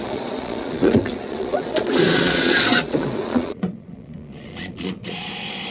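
Cordless drill-driver driving screws into a 2x4 timber upright: a short loud run about one and a half seconds in, then a longer steady run in the second half. Wood rubbing and knocking as the timber is handled come first.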